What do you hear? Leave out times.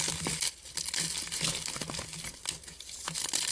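Blocks of gym chalk crushed and crumbled between the hands: dry, crunchy crackling with sharp snaps as the chalk breaks and pieces fall onto broken chalk, with a couple of short pauses.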